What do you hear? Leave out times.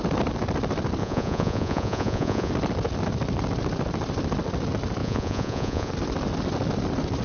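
Helicopter rotor and engine noise heard from inside the cabin in flight: a loud, steady drone with an airy rush on top.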